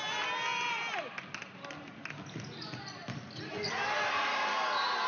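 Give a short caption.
Basketball game in a large gym: the ball bouncing on the hardwood court, sneakers squeaking, and players and spectators calling out, echoing in the hall.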